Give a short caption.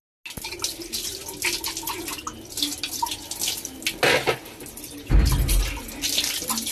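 Cups and glasses being washed by hand in a sink: water running and splashing.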